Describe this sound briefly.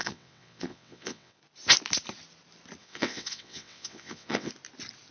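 Slime being poked and squeezed by fingers, making irregular sticky clicks and pops.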